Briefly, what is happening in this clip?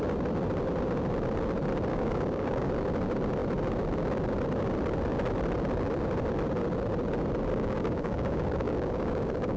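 Kolb Mark III ultralight's engine and pusher propeller running steadily, a loud dense drone heard from a camera mounted on the wing, with wind blowing across the microphone.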